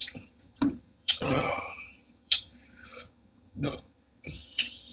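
Close-up mouth and throat noises from a man who has just drunk from a glass: about eight short sounds, with a longer breathy one about one and a half seconds in.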